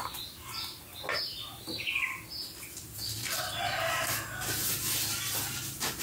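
A rooster crowing faintly in the distance, one drawn-out call, with a single light tap about a second in.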